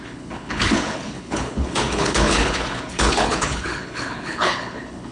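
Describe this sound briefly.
Apartment front door being unlocked and opened: a string of clicks and knocks from the key, deadbolt and latch.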